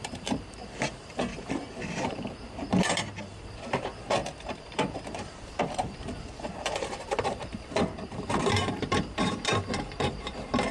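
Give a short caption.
A thin metal cover plate being worked loose and lifted out from over a gas fridge's burner: irregular light clicks and knocks of metal on metal and plastic.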